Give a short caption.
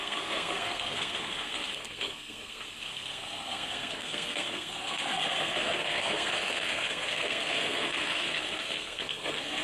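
H0-scale model locomotive and train running along the layout track: a steady whirr and rumble of the small motor and wheels on the rails, with occasional sharp clicks.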